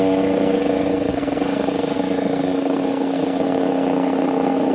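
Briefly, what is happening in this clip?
TM SMR 125 two-stroke single-cylinder engine through an aftermarket HGS exhaust, heard from on the bike while riding.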